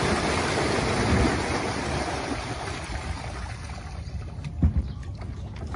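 A rush of pouring, splashing water, as fish and water are tipped out into a river. It sets in just before, is loudest in the first two seconds and slowly dies down, with a couple of dull knocks about five seconds in.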